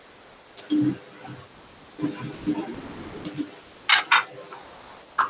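Computer mouse clicks: a few separate clicks, with a quick, louder pair about four seconds in, as browser tabs are switched and a page is scrolled.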